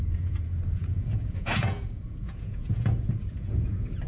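Metal parts knocking as a motorcycle swing arm is lined up with the frame and its pivot shaft pushed back in: a sharp knock a little under two seconds in and a lighter one about a second later.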